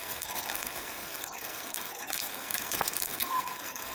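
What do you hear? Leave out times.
Irregular sharp clicks and taps of small metal parts and tools being handled as an SU HIF6 carburettor is put back together, with a faint hiss and faint wavering tones in the background.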